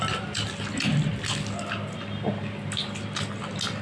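Wet, squishy eating sounds: fingers mixing rice with curry on a plate, and chewing, with irregular clicks and a louder smack about a second in. A steady low hum runs underneath.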